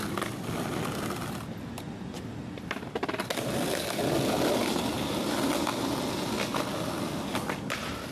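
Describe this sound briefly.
Skateboard wheels rolling on concrete in a steady rumble, broken by sharp clacks of the board popping and landing. The sound breaks off and starts again abruptly several times between takes.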